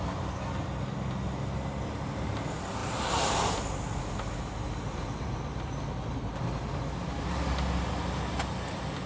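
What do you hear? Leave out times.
Tractor-trailer truck on the move: a steady engine note under road noise, with three short rushes of noise over it.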